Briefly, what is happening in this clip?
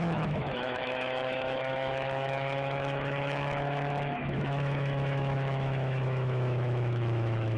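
1998 Chevy Metro's 1.3-litre four-cylinder engine through a SuperTrapp exhaust, under way on the road. After a quiet stretch with two short revs, it accelerates hard.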